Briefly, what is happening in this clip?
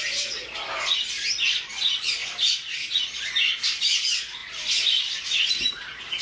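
Two-month-old Harlequin macaw chick (a blue-and-gold × green-winged macaw hybrid) making a continuous stream of rapid, raspy squawks.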